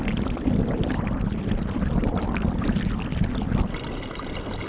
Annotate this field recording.
Hydrophone moves about a weir. Walking Holme